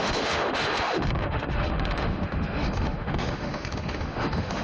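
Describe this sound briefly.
Wind rushing over the microphone of a camera on a moving bicycle, a dense hiss.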